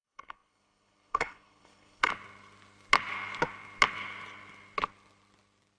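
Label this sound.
walking stick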